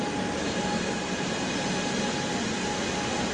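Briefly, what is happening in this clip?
Indian Railways WAG-9 electric locomotive passing close by, a loud steady rumble of wheels and running gear with a faint steady whine over it.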